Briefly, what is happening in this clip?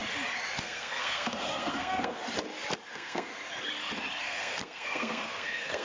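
Radio-controlled model cars racing on a bare concrete floor: their motors whine, rising and falling in pitch as they speed up and slow down, with frequent short knocks and tyre scuffs.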